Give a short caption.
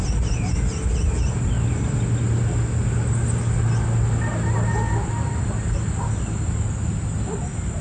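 Evening outdoor ambience: a steady high-pitched insect drone, with short chirping bird calls now and then over a low rumble.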